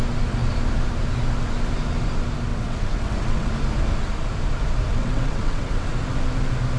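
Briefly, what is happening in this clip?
Double-decker bus in motion, heard from inside on the upper deck: a steady engine and road rumble.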